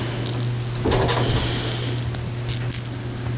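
A small bell jingling in short bursts, about four times, as a kitten bats and wrestles a toy, with soft rustling thuds of the play; a steady low hum runs underneath.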